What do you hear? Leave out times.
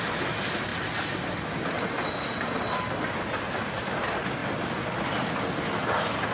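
Open hopper cars of a long freight train rolling past: a steady rolling rumble with wheels clicking over the rails and a few brief high wheel squeals.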